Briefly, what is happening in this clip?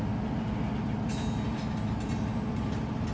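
Diesel locomotive engine running close by, a steady low throb, with railcars rolling on the rails and a few brief high squeaks.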